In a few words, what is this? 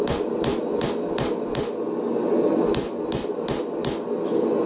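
hammer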